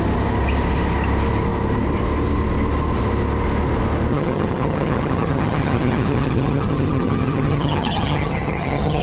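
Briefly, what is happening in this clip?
SR5 200cc kart engine running continuously on track.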